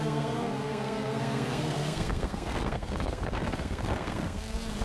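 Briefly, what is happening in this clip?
DJI quadcopter drone's motors and propellers buzzing, picked up by the drone's own microphone along with wind noise.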